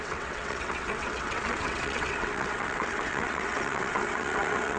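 Hino Dutro dump truck's diesel engine idling with a steady rattling clatter while its dump bed is raised.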